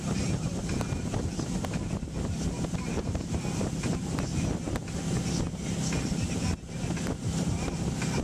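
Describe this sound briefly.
Tow boat's engine running steadily at speed, with wind buffeting the microphone and the rush of the churning wake.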